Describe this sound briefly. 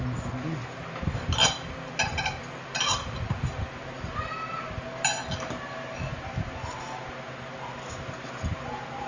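Metal knife and fork clinking and scraping against a ceramic plate while pieces of bread are cut. The sharp clinks come irregularly.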